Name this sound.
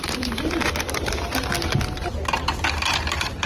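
knocks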